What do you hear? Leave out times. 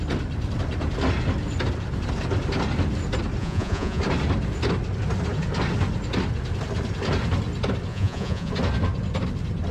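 Claas tractor engine running under load as the tractor passes close by, giving way to the steady clatter and rhythmic knocking of a Massey Ferguson 185 square baler working through straw.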